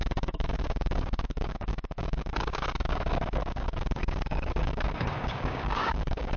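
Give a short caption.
Badminton doubles rally: a quick run of sharp clicks from shuttlecock hits and players' shoes on the court, over arena noise.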